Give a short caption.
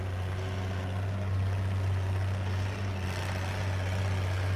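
Antique farm tractor engine running hard under load, pulling a weight-transfer sled.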